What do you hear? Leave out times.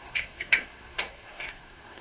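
Eggs being cracked one after another into a stainless steel bowl: scattered sharp taps and clicks of shell striking the bowl and breaking, often in small clusters.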